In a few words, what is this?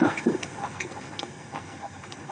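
stylus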